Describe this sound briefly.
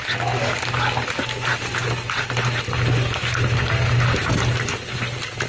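Puppies faintly crunching dry kibble from a stainless steel feeding pan, with scattered small crunches and clicks of kibble against the metal over a steady low hum.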